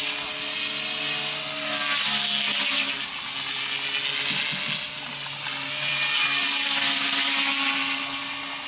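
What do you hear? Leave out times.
Align T-Rex 250 electric RC micro helicopter in flight: a steady high motor and rotor whine with a whirring blade sound.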